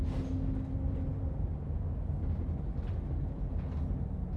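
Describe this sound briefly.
Interior noise of a moving bus: a steady low rumble from engine and road, with a faint whine that slowly shifts in pitch and scattered clicks and knocks from the cabin.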